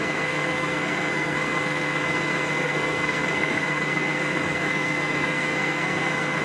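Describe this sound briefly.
Freightliner garbage truck's diesel engine idling steadily, with a constant high whine over the low engine hum.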